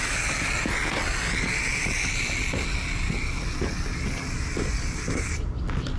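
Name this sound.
spray paint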